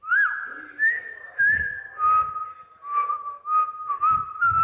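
A boy whistling a tune through pursed lips. It opens with a quick upward slide into a long higher note, then runs on as a series of shorter, lower notes. Puffs of breath hit the microphone under some of the notes.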